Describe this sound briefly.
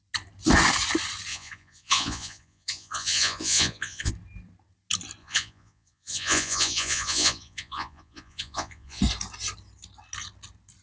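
Close-miked eating of black noodles and boiled mustard greens: wet slurps and chewing come in loud bursts with short pauses.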